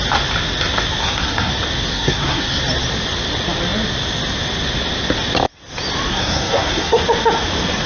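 Steady drone of forest insects in a constant high band, with scattered small clicks and knocks from handling things at a small cooking fire. The sound drops out briefly about five and a half seconds in, and a few sharper taps follow a second or so later.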